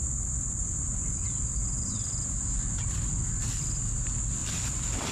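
Steady, high-pitched chorus of insects, with a few sharp clicks near the end.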